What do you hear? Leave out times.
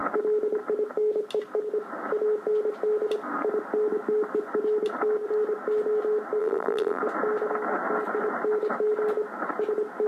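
Morse code (CW) signal on the 40-metre band coming from the speaker of an Icom IC-735 HF transceiver. A single beat tone is keyed on and off in dots and dashes over receiver hiss, with scattered static crackles.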